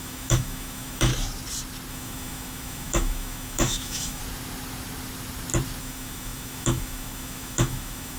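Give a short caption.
Hand carving of a rubber eraser stamp with a small metal carving tool.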